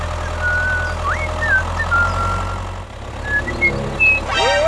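Tractor engine running steadily with a low hum, its note shifting about three seconds in. Short bird-like chirps and rising whistles sound over it.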